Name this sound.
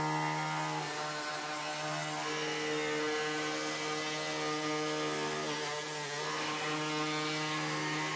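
air saw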